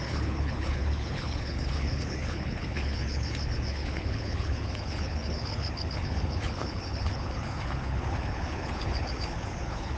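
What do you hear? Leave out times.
Insects trilling steadily in a rapid high-pitched pulse, over a low outdoor rumble.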